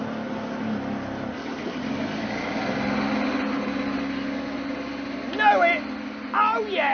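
Mobylette moped's small single-cylinder two-stroke engine running steadily, just fired up after many pedal-start attempts; it grows a little louder midway, then eases. Brief shouts from a man's voice come near the end.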